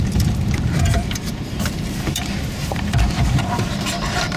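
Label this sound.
head unit removal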